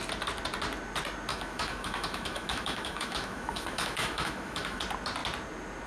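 Typing on a computer keyboard: a quick, irregular run of key clicks, with a short pause near the end.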